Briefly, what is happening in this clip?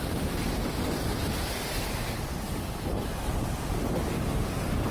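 Ocean surf breaking and washing over the shallows in a steady rush of water, with wind buffeting the phone's microphone.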